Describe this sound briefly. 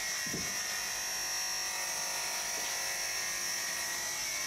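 Electric pet grooming clippers fitted with a 16 mm metal guard comb, running with a steady high buzz as they shave a bichon frise's curly, unwashed coat.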